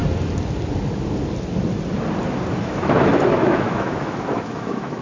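Thunder rumbling over steady rain, swelling to its loudest a little past halfway, then fading out.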